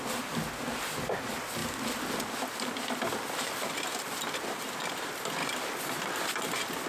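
Trailer tongue jack being hand-cranked down, giving faint, irregular clicks and ticks over a low hiss.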